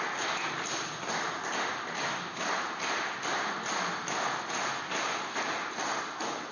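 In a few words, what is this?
applause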